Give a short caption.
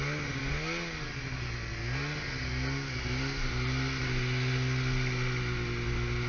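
Snowmobile engine running under way through deep powder snow.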